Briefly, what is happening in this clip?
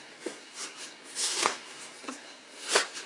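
Cotton fabric and interfacing rustling and crumpling in irregular bursts as a sewn fabric basket is worked right side out through a gap left open in its seam.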